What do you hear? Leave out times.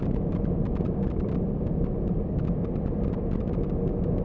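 Steady drone of a bus cruising on a motorway, heard from inside the cabin: engine and tyre rumble with a faint steady hum and many light clicks and rattles.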